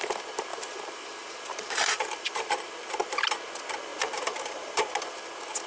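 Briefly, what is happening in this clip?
Irregular small clicks, ticks and light rattles of steel wire-mesh panels and plastic zip ties being handled during assembly, with no steady rhythm.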